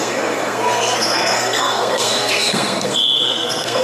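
Balls thudding on a hardwood gym floor, with short high sneaker squeaks and a held high tone near the end, over voices echoing in a large hall.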